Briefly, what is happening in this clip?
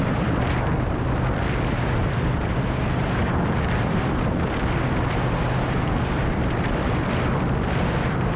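Harley-Davidson FXDB Dyna Street Bob's V-twin engine running steadily at highway cruising speed, with wind noise on the microphone.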